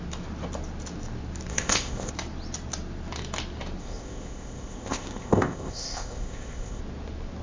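Handling noise from a plastic container and packaging being readied: scattered light clicks and taps with some plastic crinkling, the sharpest click about one and a half seconds in.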